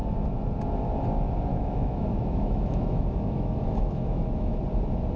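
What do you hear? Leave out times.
2017 Porsche Panamera Turbo's twin-turbo V8 heard from inside the cabin under full-throttle acceleration.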